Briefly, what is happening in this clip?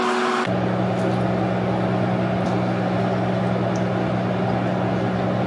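Short clinks and taps of metal utensils against a stainless steel saucepan and a plate, a few at a time, over a steady background hum.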